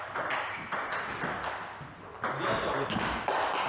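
Table tennis balls clicking off bats and tables at several tables at once, in an irregular patter of sharp ticks. From about two and a half seconds in, a close rally adds louder, sharper hits.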